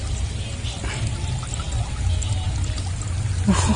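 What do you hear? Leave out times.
Shallow stream water running and trickling steadily through a small jam of debris and reeds.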